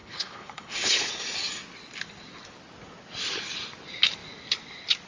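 Kitchen utensils scraping and clicking: two scrapes of about a second each, then a few sharp clicks.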